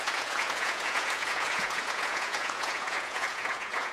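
A roomful of people applauding, a steady round of clapping that eases off near the end.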